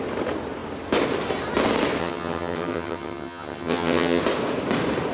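Aerial fireworks shells bursting over a lake, about four sharp bangs, each followed by a crackling fizz as the stars burn out.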